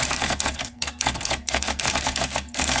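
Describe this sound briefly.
IBM Selectric III electric typewriter being typed on: a fast, continuous run of keystroke and typing-element clicks over the steady hum of its running motor.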